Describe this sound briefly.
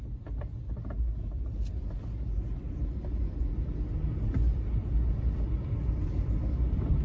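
A low rumble that slowly grows louder, with a few faint clicks scattered through it.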